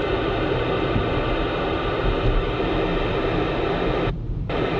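CB radio hissing with static through its speaker, squelch open on a quiet channel, over the car's low road rumble. About four seconds in, as the radio's knob is turned, the hiss cuts out for a moment, then comes back.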